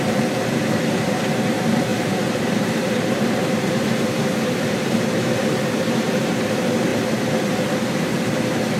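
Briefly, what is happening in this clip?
Combine harvester running steadily while harvesting corn, heard from inside the cab: an even machinery drone with a steady hum of a few pitched tones.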